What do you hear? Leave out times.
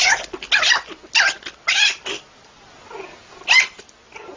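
A kitten and a puppy play-fighting.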